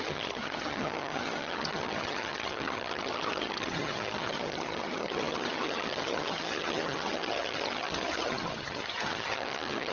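Sea water washing and lapping against rocks, a steady rush with scattered small splashes.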